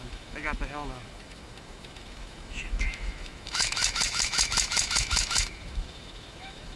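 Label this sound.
airsoft gun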